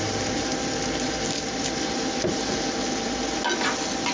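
Chopped onions and peppers sizzling in an electric skillet set to 350, stirred with a spatula, with a couple of sharp clicks a little past halfway and about three and a half seconds in.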